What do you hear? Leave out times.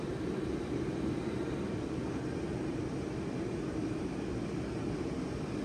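Steady mechanical drone as a Bowers BEC-3000 welding positioner's table is driven round and power-tilted from its pendant control.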